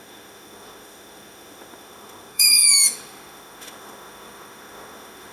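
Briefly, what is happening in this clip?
Owl chick screaming from a tree.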